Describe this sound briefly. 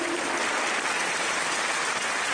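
Audience applauding: steady, sustained clapping from many people.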